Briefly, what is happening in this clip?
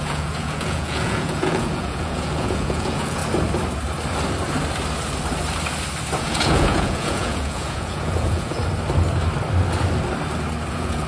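Demolition excavator's diesel engine running steadily while its arm breaks into the concrete floors of a building, with repeated knocks and clatter of falling rubble.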